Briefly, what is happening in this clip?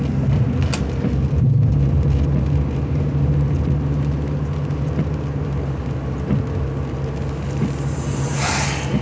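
Inside a 1985 Cadillac Cimarron driving through heavy rain: the engine runs with a steady hum under tyre and rain hiss on the wet road.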